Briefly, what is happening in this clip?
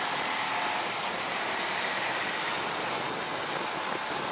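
Steady traffic noise of motorbikes and cars on a congested street, heard from among the moving traffic as an even rushing noise.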